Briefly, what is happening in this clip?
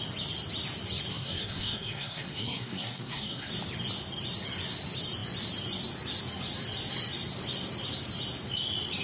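Steady background ambience: a constant high-pitched whine and a fast, even pulsing.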